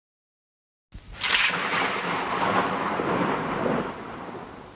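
A sudden thunder-like crash about a second in: a sharp crack, then a rumbling hiss that slowly dies away before being cut off abruptly.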